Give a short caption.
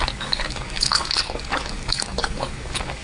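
Close-miked eating sounds of a person biting into and chewing braised pork belly: a steady run of short mouth clicks.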